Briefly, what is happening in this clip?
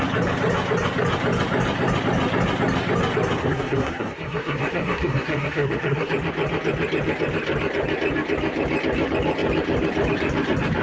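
Eicher tractor's diesel engine running with a steady, rapid pulsing beat.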